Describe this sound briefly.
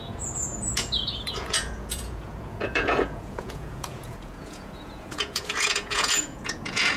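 Small birds chirping now and then, with intermittent metallic clinks and knocks from handling an engine block on an engine stand.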